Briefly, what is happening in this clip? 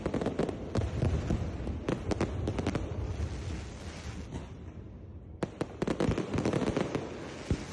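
Aerial fireworks display: rapid, dense bangs and crackles from bursting shells, coming in several barrages with brief lulls between them.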